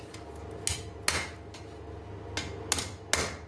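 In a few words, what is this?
hammer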